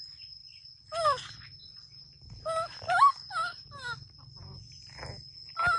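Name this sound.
monkey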